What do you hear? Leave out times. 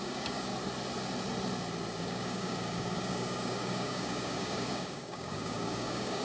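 JCB 3DX backhoe loader's four-cylinder diesel engine running steadily under load as the front bucket pushes and levels loose soil, with a few brief drops in level.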